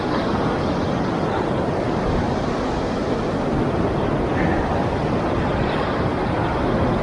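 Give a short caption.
Steady rushing noise of sea surf on a beach, mixed with wind on the microphone.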